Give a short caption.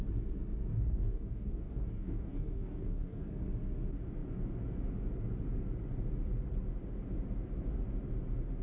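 In-cabin sound of a Suzuki Alto kei car driving: the steady low hum of its small three-cylinder engine over tyre and road rumble.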